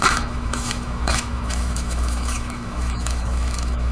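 A deck of tarot cards being shuffled by hand and spread into a fan: a few crisp card snaps, the clearest about a quarter second in and again a little after a second, with soft sliding rustles of card against card between them.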